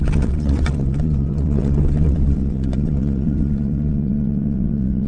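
Four-wheel-drive's engine pulling in low range on soft desert sand, a steady drone that rises slightly in pitch about five seconds in, with a few light knocks in the first second.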